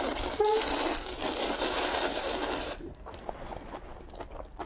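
Long, loud slurp of spicy fire noodles (Buldak-style instant noodles) being sucked into the mouth, lasting about three seconds with a brief squeak near the start. It is followed by a run of short, wet mouth clicks and smaller slurps.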